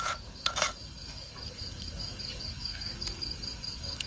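A metal spoon scraping and knocking against a mortar twice within the first second. Then a high insect chirp pulses quickly and steadily in the background.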